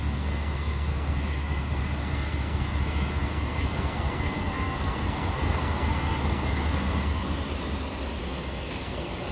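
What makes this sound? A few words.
diesel locomotive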